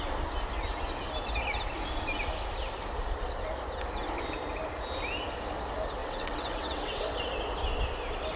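Several birds singing and calling, a dense scatter of short high chirps and trills, over a low steady rumble.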